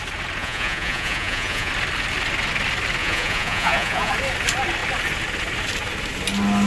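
Busy outdoor hubbub of a crowd around cattle, with a few faint voices. Near the end comes a single short, low, steady moo from a cow or bull, the loudest sound.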